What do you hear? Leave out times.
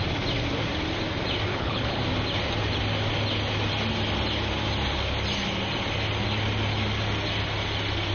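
Street noise with a vehicle engine idling.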